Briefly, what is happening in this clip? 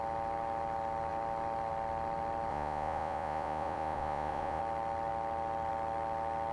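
Dragonfly SSDR microlight trike's engine and pusher propeller running at full takeoff power, a steady high drone.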